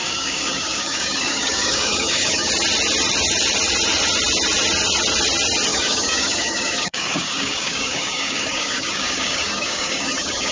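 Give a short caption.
Top-load washing machine filling, with a steady hiss of water spraying into the drum.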